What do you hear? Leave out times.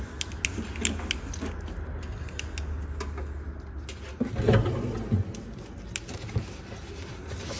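Handling noise from a plow headlight wiring harness being moved on a board: the plastic split-loom and connectors rustle and click.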